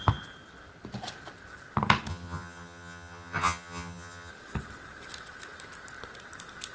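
Metal lock cylinder and small hand tools being handled: a few scattered light clicks and taps, with a faint steady hum underneath.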